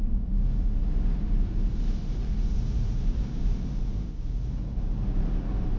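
Car cruising at highway speed, heard from inside the cabin: a steady low rumble of road and engine noise with a light hiss of wind.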